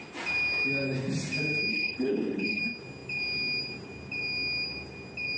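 Notifier NFS-3030 fire alarm control panel's piezo sounder beeping: a high, steady tone pulsing about once a second, each beep about half a second long, the panel's trouble signal.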